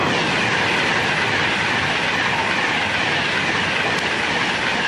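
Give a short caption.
Container freight wagons passing close on the rails: a steady loud rumble of steel wheels, with clattering and some squeal.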